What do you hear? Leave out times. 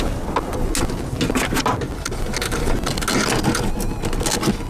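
Irregular clicks, taps and light rattles of hands working on the truck's front end, handling tools, fasteners and wiring, with some sharper knocks spread through.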